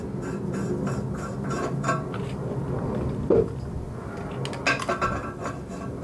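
Bronze threaded plug being screwed and unscrewed by hand in a cast iron exhaust manifold's threaded port: light metallic clicks and scraping of metal on metal, with a sharper click just under three and a half seconds in and a cluster of clinks about four and a half seconds in as the plug is set back on the thread.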